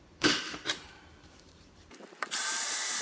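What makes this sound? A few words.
power drill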